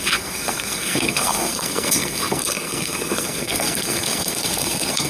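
Thick tomato chicken karahi gravy bubbling in a steel pot over a gas flame, with a wooden spatula stirring through it. The sound is faint, with scattered small pops and clicks and one sharper click near the end.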